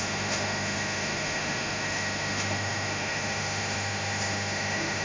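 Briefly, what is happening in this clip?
Steel spoon clicking and knocking against a large aluminium pot while rice is stirred into boiling water.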